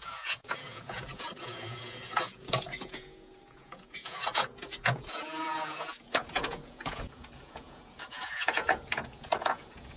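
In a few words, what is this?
power drill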